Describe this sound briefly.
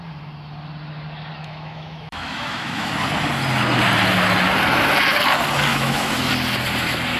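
Car engines passing one after another, their pitch rising and falling as the cars slow for the corner and accelerate away.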